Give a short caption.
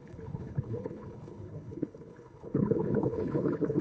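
Scuba diver's exhaled breath bubbling out of the regulator, heard underwater.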